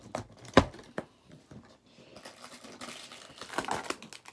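A cardboard advent-calendar door being pried open, with a sharp snap about a second in and a few lighter clicks. Then a small plastic bag crinkles as the toy figure inside is pulled out.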